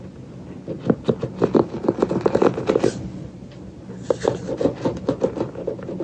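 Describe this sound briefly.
Fingers tapping and scratching on a bamboo paddle hairbrush, over its wooden back and its wooden bristle pins.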